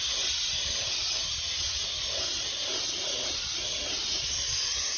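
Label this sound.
spray gun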